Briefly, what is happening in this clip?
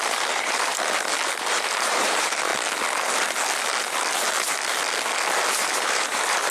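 Continuous crackly rustling of brush and pine branches brushing past a horseback rider on a narrow trail, full of small sharp ticks.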